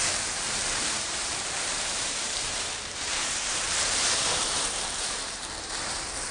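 Clear plastic bags being pulled off two tower speakers and bunched up in the hands, a continuous crinkling rustle.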